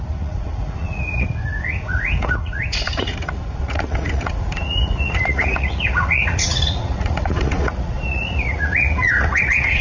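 White-rumped shama singing: three bursts of quick, varied whistled phrases with notes sliding up and down, sharp clicks among them, loudest near the end. A steady low rumble runs underneath.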